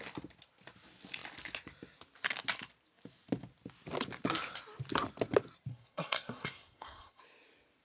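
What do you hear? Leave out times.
Irregular rustling and crinkling with scattered light clicks and knocks, the sound of things being handled close to the microphone.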